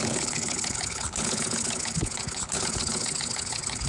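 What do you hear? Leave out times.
Topsy Turvy inverted hit-and-miss model gas engine running.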